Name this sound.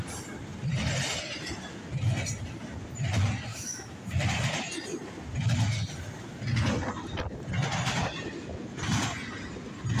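freight train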